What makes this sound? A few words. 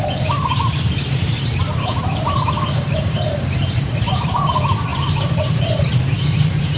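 animal calls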